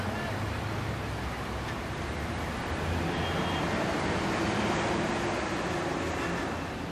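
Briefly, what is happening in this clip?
City street traffic.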